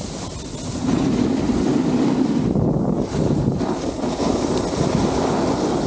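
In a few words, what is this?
snowboard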